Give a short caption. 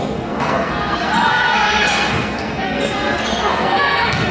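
Volleyball rally in a large gym: the ball struck again and again with sharp smacks, players and spectators shouting in the hall.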